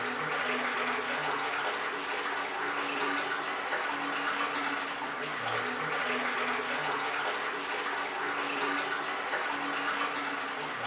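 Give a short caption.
Tap water running steadily into a basin, an even rushing splash.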